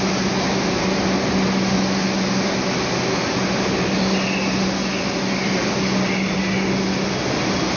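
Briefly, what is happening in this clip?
New York City subway trains in an underground station: a steady hum from a train standing at the platform.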